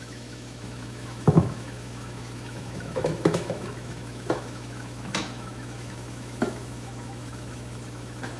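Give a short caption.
Butter melting and sizzling in a hot nonstick frying pan: a steady hiss with a few short sharp clicks scattered through it.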